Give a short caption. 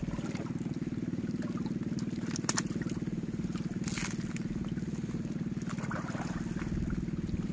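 Water splashing and sloshing now and then as a net is hauled by hand through shallow water and tangled water hyacinth, over a steady low rumble.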